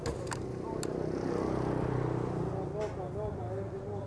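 Street sound: a vehicle engine running steadily, with people's voices in the background from about halfway through. A few sharp clicks come in the first second and another about three seconds in.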